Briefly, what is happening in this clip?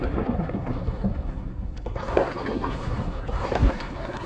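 Canoe paddle strokes, the blade pulling and splashing through lake water in a repeated rhythm of swells.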